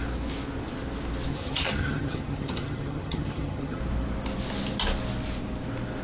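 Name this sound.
keyboard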